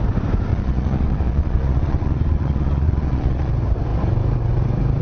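Yamaha R15 V3's single-cylinder engine running steadily at low speed in slow-moving traffic, with no revving.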